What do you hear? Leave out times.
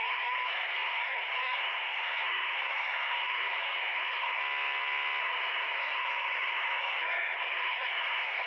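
STIHL 070 two-stroke chainsaw running at high revs while ripping lengthwise through a Merbau log.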